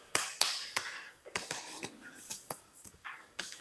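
Palms slapping and tapping against forearms and elbows in a partner elbow-trapping flow drill, with clothing swishing between the hits. A run of irregular sharp slaps, the loudest two in quick succession within the first second.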